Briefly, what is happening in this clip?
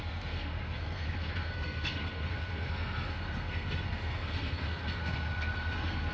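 Norfolk Southern diesel-electric locomotives running as they roll slowly through a rail yard, with a steady low engine drone and scattered clicks of wheels crossing rail joints.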